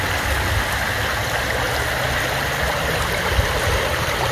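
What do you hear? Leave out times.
Fast, shallow stream rushing over stones: a steady hiss of running water.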